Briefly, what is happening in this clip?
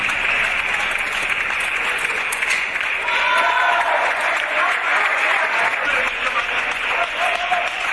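Spectators clapping steadily after a table tennis point.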